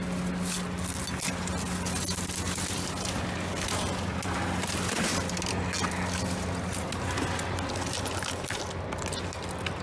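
Dry twigs and branches crackling and snapping as someone pushes through dead brush, with one louder sharp snap about four and a half seconds in. A steady low hum underneath stops about six and a half seconds in.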